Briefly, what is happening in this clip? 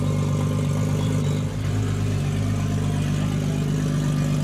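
A car engine running at a steady idle.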